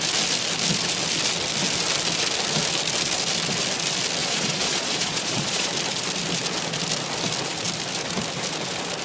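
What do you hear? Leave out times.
Rain and hail hitting a car's windscreen and roof, heard from inside the cabin: a steady, dense patter of many small hits.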